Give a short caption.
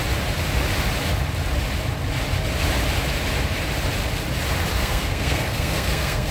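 Heavy rain hitting a moving car's roof and windshield in a severe storm, with wind and tyre spray, a loud steady rush heard from inside the cabin.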